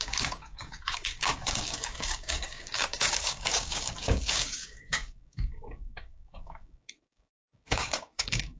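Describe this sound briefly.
A cardboard trading-card box and the foil card packs inside it being handled, with crinkling and quick scraping clicks.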